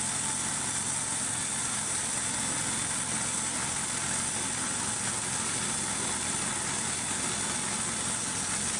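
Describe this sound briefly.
Portable bandsaw mill's engine running steadily under load while the band blade saws lengthwise through a white ash log. A faint high steady whine runs over the engine.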